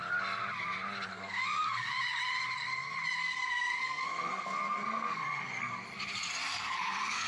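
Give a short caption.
Nissan S15 200SX's turbocharged SR20DET four-cylinder drifting, the engine revving in repeated rising sweeps while the tyres squeal without a break.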